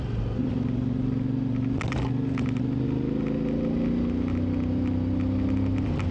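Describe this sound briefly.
CFMoTo 450 MT's parallel-twin engine running while riding, its note dropping and climbing again several times as the revs change, with a few brief sharp knocks along the way.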